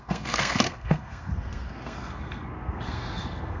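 Paper and small items rustling as they are handled in a plastic bucket, loudest about half a second in, with a few light knocks just after, then a faint steady background.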